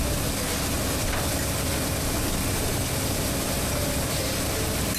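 Plantains sizzling steadily as they fry in shallow oil in a pan, with a light click of a fork against the pan near the end.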